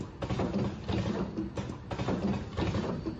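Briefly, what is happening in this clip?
Automatic cartoning machine running: continuous fast clicking and clatter from its mechanisms as it forms and loads small cartons on a rotary turntable.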